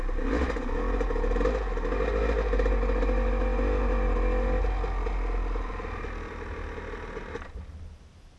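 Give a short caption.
Dirt bike engine running while ridden, heard close-up from the rider's helmet, with the revs rising and falling as the throttle opens and closes.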